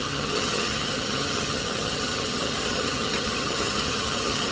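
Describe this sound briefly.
Electric pressure washer running steadily, its motor humming under the hiss of the water jet spraying a boat deck.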